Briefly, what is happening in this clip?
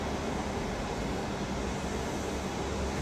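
Boeing 737-700's jet engines running steadily at low taxi power, heard from a distance as an even rumble with a faint steady hum.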